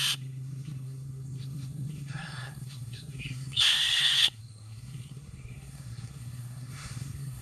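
Black-winged kite screeching: a harsh, hissing screech right at the start and another about four seconds in, with fainter calls between. A steady low hum runs underneath.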